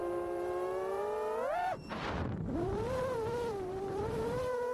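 Drone motors and propellers whining in a steady tone with many overtones. About two seconds in the pitch climbs sharply, then breaks into a brief rush of noise with a low rumble. After that the whine returns, wavering up and down in pitch.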